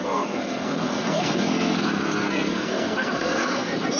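A motorcycle engine running close by, with the voices of a market crowd around it.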